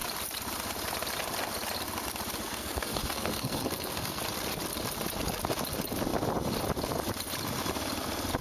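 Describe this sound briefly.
Motorcycle running at a steady speed over a rough gravel road, its engine mixed with a constant rush of road and wind noise.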